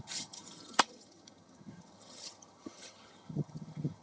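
A single sharp click or knock about a second in, preceded by a brief rustle, with a few dull thumps near the end.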